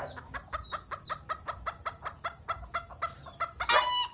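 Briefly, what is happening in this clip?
Bantam chickens calling.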